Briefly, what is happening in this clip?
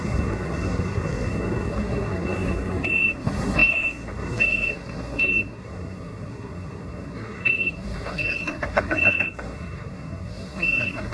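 Takeuchi tracked excavator's diesel engine running.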